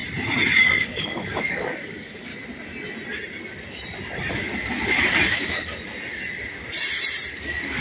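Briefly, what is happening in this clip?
Freight cars of a CSX train rolling past close by: a steady rumble and clatter of wheels on rail, with a continuous high-pitched wheel squeal that swells louder several times.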